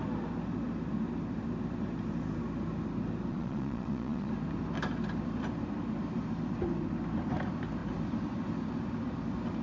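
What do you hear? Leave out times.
JCB 3DX backhoe loader's diesel engine running steadily while its hydraulics work the backhoe arm and bucket digging soil.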